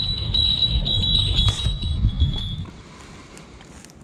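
A falconry bell on a Harris hawk ringing in a high, steady tone as the hawk lands, with a low wind rumble on the microphone; both stop about three seconds in.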